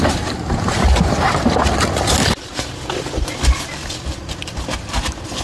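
Rustling of dry leaves and brush with scattered crunching footsteps as a person clambers out of a rock crevice, with a louder crunch about two seconds in. The sound then drops to a quieter stretch of occasional light footsteps on leaf litter.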